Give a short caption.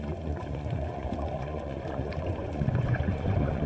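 Scuba regulator breathing underwater.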